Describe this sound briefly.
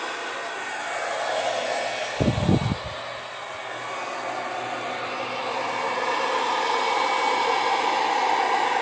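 Handheld hair dryer running steadily, blowing wet acrylic paint across a canvas; its whoosh swells and fades as it is moved around.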